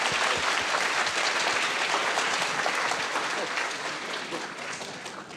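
Audience applauding, a dense patter of many hands clapping that dies away over the second half.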